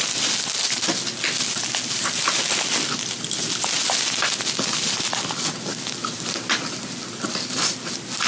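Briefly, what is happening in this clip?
A teething Thai Ridgeback puppy chewing and biting a flat cardboard box, with irregular crunching and tearing of the cardboard.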